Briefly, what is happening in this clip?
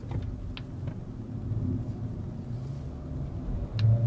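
Volkswagen Vento's 1.2 TSI four-cylinder turbo petrol engine and tyre noise while driving. A low, uneven rumble swells and fades throughout.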